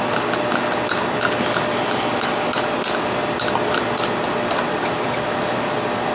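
Light, irregular clicks, about three a second, as the knurled aluminium adjusting screw of a homemade bubble level is turned by hand. They stop about five seconds in.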